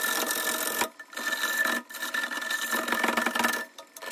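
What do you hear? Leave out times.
A turning tool cutting a spinning live-edge maple bowl blank on a wood lathe.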